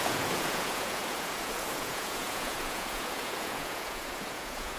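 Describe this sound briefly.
Heavy Atlantic surf breaking on a rocky shore.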